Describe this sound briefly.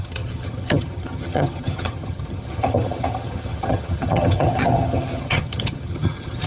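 Scattered light taps and clicks of hand-stamping at a craft table, as a stamp is inked and pressed onto paper.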